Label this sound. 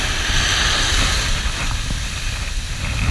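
surf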